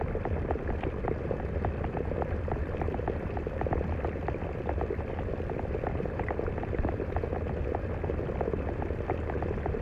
SBG, Gorg Negre - Torrent del Infern (hidro3)
Exploración con hidrófonos del torrente y la cascada.
Sobremunt, Spain, 20 July 2011, ~15:00